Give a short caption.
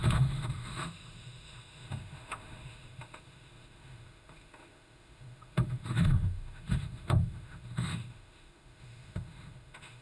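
Water slapping and splashing against the hull of a Nelo racing kayak under way, heard from its bow deck, with irregular surges and sharp knocks over a constant low rumble.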